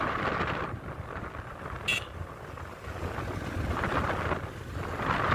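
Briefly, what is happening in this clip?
Wind buffeting the microphone of a moving motorcycle.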